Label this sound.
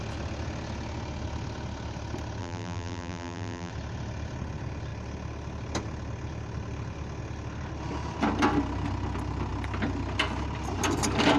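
excavator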